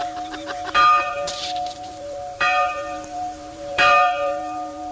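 Church bell tolling: three strikes about a second and a half apart, each leaving a long, steady hum that rings on between strokes.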